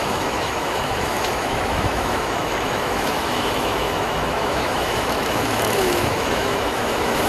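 Steady outdoor background noise with wind on the microphone.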